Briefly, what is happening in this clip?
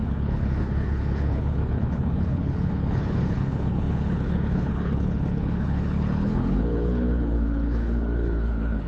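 Kawasaki Z900 inline-four running through an aftermarket underbelly exhaust, idling steadily.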